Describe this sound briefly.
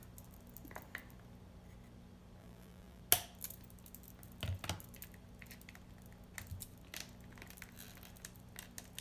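Scattered crinkles, snips and sharp clicks as a thin, brittle cured-resin bowl is handled and its edges trimmed with scissors.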